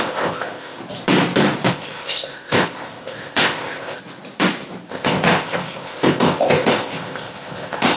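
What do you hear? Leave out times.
Boxing gloves punching a hanging heavy bag.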